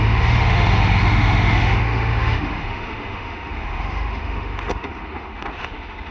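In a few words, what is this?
tractor engine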